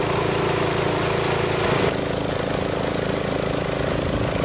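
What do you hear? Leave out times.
Briggs & Stratton 344 cc single-cylinder engine of a self-propelled brush mower running steadily while the machine mows tall grass.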